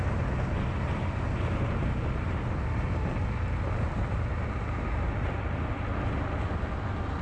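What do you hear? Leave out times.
Honda Transalp XL650V's V-twin engine running steadily on the move, mixed with dense wind noise over the microphone.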